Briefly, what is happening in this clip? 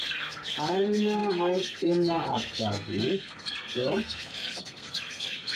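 A roomful of budgerigars chattering and squawking without a break, a dense, steady din of rapid high calls.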